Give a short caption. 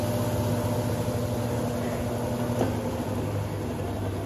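Brastemp Total 9 kg top-load washing machine (BWL09A) in a spin.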